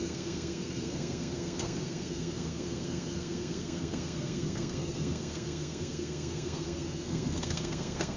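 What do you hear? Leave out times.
Double-decker bus in motion heard from its upper deck: a steady engine hum over road noise.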